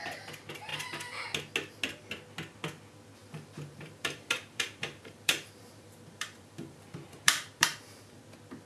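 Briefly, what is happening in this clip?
Fork tines pricking rolled-out dough and tapping through it onto a metal baking tray.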